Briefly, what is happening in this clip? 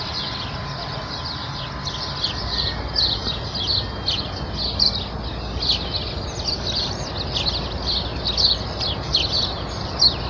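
Birds chirping.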